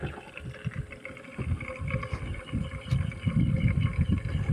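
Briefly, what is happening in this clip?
Gasoline glugging out of a plastic gas can into the sawmill engine's fuel tank, coming in uneven spells of gulps, over a faint steady hum.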